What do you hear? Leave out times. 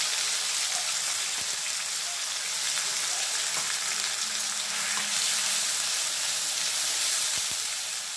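A ground paste sizzling as it hits hot oil in a kadai and is stirred with a spatula.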